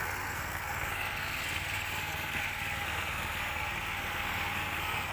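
Engine of a small outrigger fishing boat running steadily under way, with water rushing and splashing past the hull and outrigger.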